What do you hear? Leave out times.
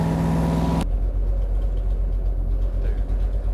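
Boat motor speeding up, its pitch rising steadily.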